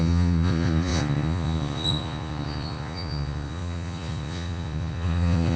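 An engine idling nearby, a steady low pulsing hum, with a few faint high chirps in the middle and a single click about half a second in.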